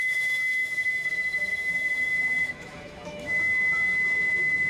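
Steamboat whistle blowing two long blasts at one steady high pitch: the first lasts about two and a half seconds, breaks off briefly, and the second begins about a second later and is held.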